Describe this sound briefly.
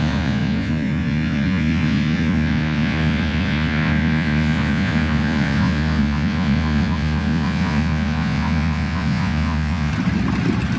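Nanchang PT-6 (CJ-6) trainers' nine-cylinder radial engines running at low taxi power, a steady propeller-driven engine rumble as the aircraft taxi past.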